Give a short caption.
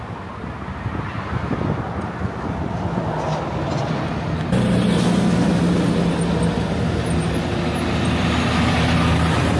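Highway traffic: cars and semi trucks passing, their tyre and engine noise swelling and fading with each pass.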